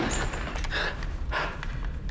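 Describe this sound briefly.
A man breathing hard in ragged gasps.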